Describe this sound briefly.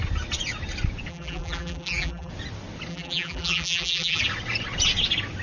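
Lovebirds chirping in quick, high calls.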